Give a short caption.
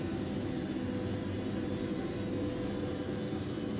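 Steady machine hum and whir, with a steady mid-pitched tone and a faint high whine above it.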